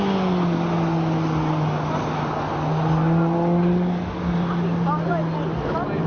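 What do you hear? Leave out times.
Race car engines lapping a circuit, their note rising and falling over and over as the cars accelerate, shift and brake.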